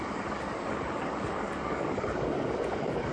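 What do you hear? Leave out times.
Suzuki Alto 800's heater/AC blower fan running at a high speed setting.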